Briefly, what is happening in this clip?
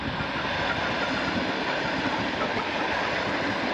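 A Russian suburban electric multiple unit (elektrichka) passing close by on the tracks.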